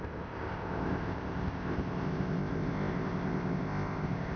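Ducati Multistrada 1260 S's V-twin engine pulling as the bike accelerates, getting gradually louder, under a steady rush of wind and road noise.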